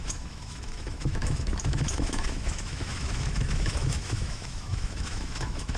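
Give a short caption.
Brodie Libido freeride mountain bike riding fast down a leafy dirt trail: tyres rolling over leaves and soil under a steady low rumble, with frequent knocks and rattles as the bike hits bumps and roots.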